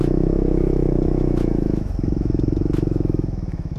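Motorcycle engine running under throttle. It dips briefly about two seconds in, then drops to lower revs near the end as the throttle eases off.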